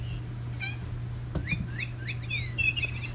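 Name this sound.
bird chirps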